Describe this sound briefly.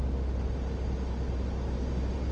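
Steady drone of a Grumman Tiger's 180 hp four-cylinder Lycoming engine and propeller, heard inside the cabin along with airflow noise, running evenly without change.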